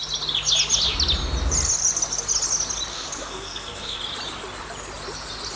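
Small birds chirping and twittering in quick, busy calls over a faint outdoor hiss. A low rumble underneath stops a little after one and a half seconds in.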